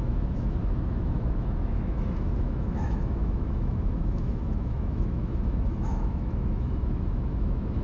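A car driving at highway speed: steady road and engine rumble.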